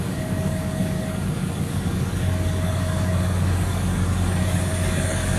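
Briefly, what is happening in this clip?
Level-crossing warning alarm ringing on and off in a steady repeating pattern of two alternating tones.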